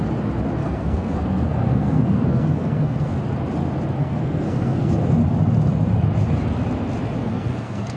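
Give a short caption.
Embraer 190 jet's twin GE CF34-10E turbofans at takeoff power, a deep steady roar as the aircraft climbs away.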